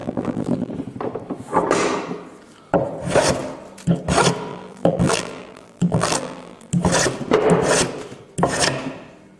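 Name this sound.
hand plane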